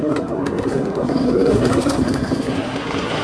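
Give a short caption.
Pilatus cog railway railcar's automatic brake engaging on the descent: a few clicks.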